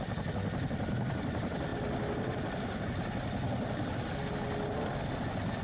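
Boeing CH-47 Chinook tandem-rotor military helicopter hovering low: a loud, steady rapid chop from its twin rotors, with a steady high whine over it.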